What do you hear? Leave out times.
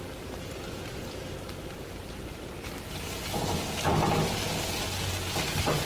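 Whole cumin and mustard seeds.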